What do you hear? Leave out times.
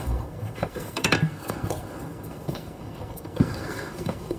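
Metal hand tools clinking and knocking as a spanner is found and put on the spark plug of a two-stroke trimmer.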